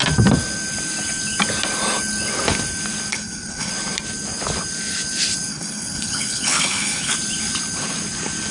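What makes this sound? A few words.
insects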